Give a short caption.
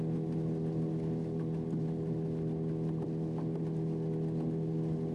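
Small outboard motor on an aluminium fishing boat running at a steady cruising speed, an even, unchanging engine drone heard from aboard the boat.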